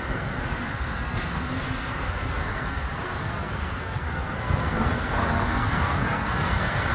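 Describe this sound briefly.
Steady rumble of a jet aircraft landing and rolling down the runway.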